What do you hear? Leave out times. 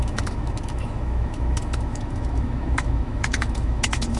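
Typing on an iPhone's on-screen keyboard: about a dozen light clicks at an irregular pace, a few in quick succession.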